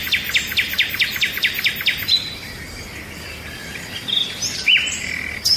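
Birds chirping: a fast run of repeated chirps for the first two seconds or so, a few separate calls a little later, then a higher, rapid trill beginning near the end.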